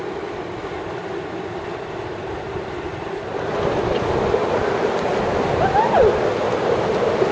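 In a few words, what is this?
river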